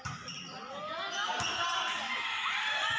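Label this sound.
volleyball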